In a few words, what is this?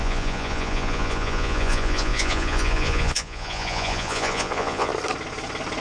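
tractor engine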